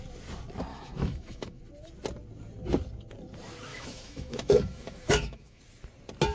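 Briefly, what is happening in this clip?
Knocks and clatter as a metal kettle is handled and set in place.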